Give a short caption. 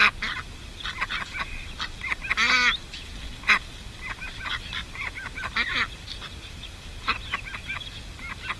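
Domestic ducks quacking in short, scattered calls.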